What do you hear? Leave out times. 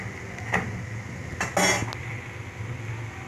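Metal kitchen utensils clinking and knocking against cooking pans.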